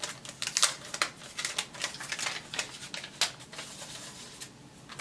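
Crinkly plastic of a suncatcher window decal and its film crackling as it is handled: a fast run of small crackles and clicks that thins out over the last couple of seconds.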